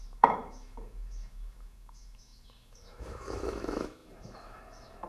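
A loud slurp of hot oolong tea sipped from a small cup, lasting about a second, a little past the middle. Near the start, a single sharp clink of porcelain teaware. Small birds chirp faintly throughout.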